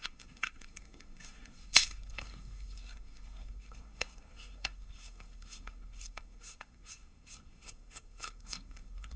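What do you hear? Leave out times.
Small screwdriver undoing the tiny bolts that hold a plug-in transformer power supply's plastic case together: scattered sharp clicks and light scrapes of metal on metal and plastic.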